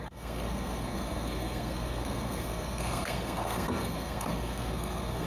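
Three sharp knocks and clicks in the second half as the plastic casing of an HP Officejet 7612 printer is handled and pried during disassembly, over a steady background hum.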